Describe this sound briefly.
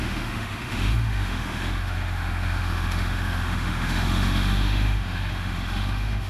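Dump truck's diesel engine running.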